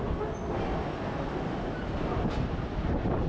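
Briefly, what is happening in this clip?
Steady low rumble of city traffic on the street below.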